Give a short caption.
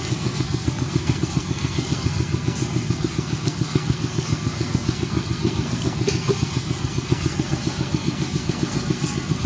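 An engine running steadily at idle, a fast, even, low pulsing that does not change. A few light crackles sound over it.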